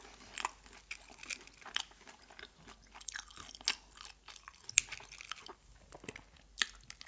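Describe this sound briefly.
Close-miked chewing of crispy fried food, with irregular sharp crunches.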